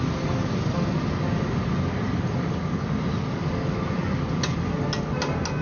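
Banana chips deep-frying in a large iron kadhai of hot oil: a steady sizzle over a low rumble. About two-thirds of the way in come several sharp metal clacks as the perforated ladle is knocked and shaken against the pan.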